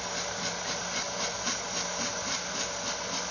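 A freshly whetstone-sharpened steel knife blade scraping across facial whiskers in short, rapid strokes, about four a second, faint over a steady hiss.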